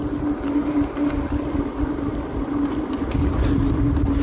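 Touring bicycle rolling along a road: a steady tyre hum over low wind rumble on the microphone.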